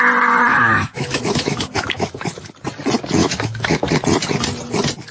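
A pit bull-type dog lets out one long, drawn-out vocal call that slides down in pitch and ends about a second in. A run of short, irregular vocal sounds and clicks follows.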